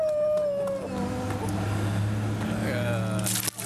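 One person's long, slowly falling cry of anticipation, then, about three and a half seconds in, a bucket of ice water splashing down over a seated man.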